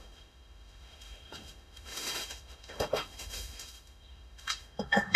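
Metal lids being handled on a kettle grill and the Dutch oven inside it as they are opened. A soft scrape about halfway, then a few sharp metal clanks with a brief ring near the end.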